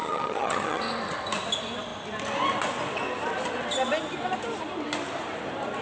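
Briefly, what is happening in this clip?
Badminton rackets striking a shuttlecock during rallies: sharp, irregular clicks, some from neighbouring courts, over indistinct voices echoing in a large sports hall.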